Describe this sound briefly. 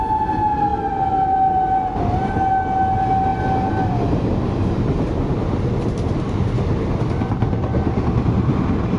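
Passenger train passing a station at speed without stopping.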